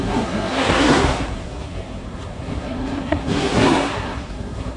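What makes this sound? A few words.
waves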